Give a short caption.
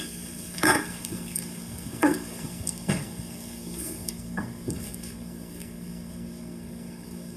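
Close-miked eating sounds.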